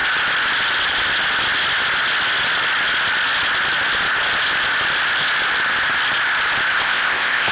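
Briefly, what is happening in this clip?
Loud, steady rush of wind noise on a motorcycle-mounted camera's microphone at highway speed, distorted into a crackling hiss with no engine note coming through.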